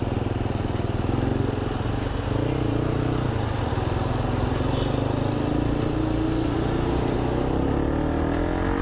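Motorcycle engine running through its fitted exhaust in slow traffic, then revving up and rising in pitch as the bike accelerates near the end.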